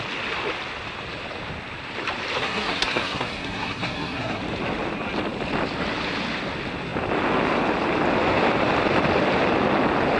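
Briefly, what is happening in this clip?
Small waves washing over a sandy beach, with wind buffeting the microphone and a few short sharp ticks.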